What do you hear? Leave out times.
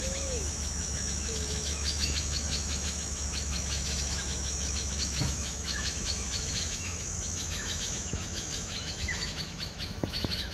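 Steady high-pitched insect chorus at dusk.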